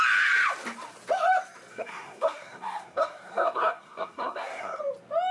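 A bucket of ice water pours over a woman with a splash as she screams, then she lets out a run of short, high gasping shrieks and squeals from the shock of the cold.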